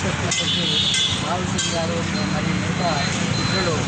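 A man speaking over a steady low rumble of road traffic.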